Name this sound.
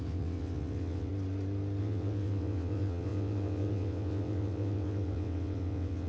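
sand rail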